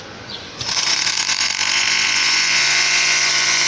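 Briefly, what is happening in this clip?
Corded rotary hammer drill boring into a brick wall.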